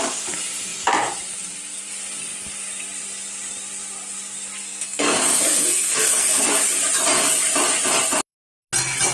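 Chopped onion sizzling in hot oil in an aluminium pot, stirred with a metal spoon. From about halfway through, the spoon scrapes repeatedly against the pot and this is the loudest part.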